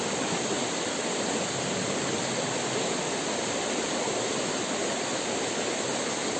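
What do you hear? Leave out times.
Shallow creek water running over rocks, a steady rushing.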